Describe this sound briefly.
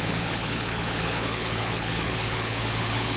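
A New Holland skid-steer loader's diesel engine running steadily at working speed while it loads hay.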